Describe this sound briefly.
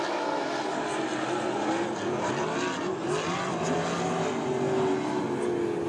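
Several dirt-track modified race cars' engines running together on the track, a loud, steady sound whose pitch rises and falls as the cars accelerate, lift and pass.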